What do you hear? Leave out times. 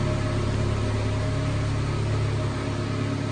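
The small four-cylinder engine of a 1999 Subaru Sambar kei truck idling steadily.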